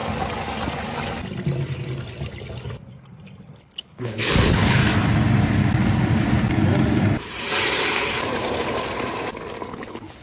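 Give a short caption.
Tap water running into a bowl of rice to rinse it, heard in several stretches that start and stop abruptly.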